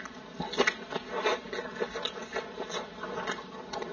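Close-miked eating sounds: a person biting and chewing a large piece of cooked meat, with irregular wet smacks and clicks from the mouth, a little louder about a second in.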